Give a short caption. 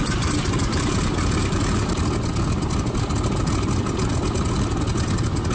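Boeing Stearman biplane's radial engine running steadily just after starting, loud, with a fast even beat, heard from the open cockpit behind the spinning propeller.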